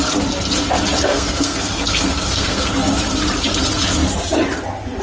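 Water running from a kitchen tap into a sink, a steady splashing rush that stops about four and a half seconds in.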